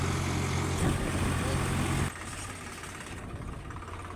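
Swaraj 735 FE tractor's diesel engine running at a steady speed while driving, a strong steady drone. About two seconds in it cuts abruptly to a quieter, rougher rumble.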